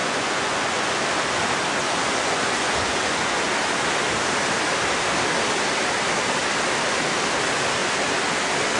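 Steady rushing of a mountain stream, an even unbroken wash of water noise.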